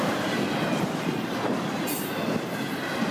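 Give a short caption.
Freight cars of a long intermodal train rolling past close by: a steady rumble of steel wheels on rail, with rapid clickety-clack over the rail joints and faint wavering high-pitched wheel squeals.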